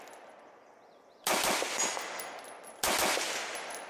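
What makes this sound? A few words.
rifle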